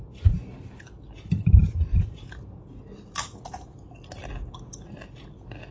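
A person biting and chewing pieces of baked terracotta clay, with a few low thumps early on and then sharp, short crunching crackles.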